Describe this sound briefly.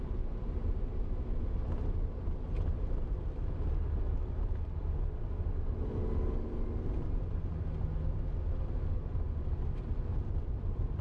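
1965 Jaguar E-Type's straight-six engine, heard from inside the cabin while driving, through a straight-through Bell sport muffler.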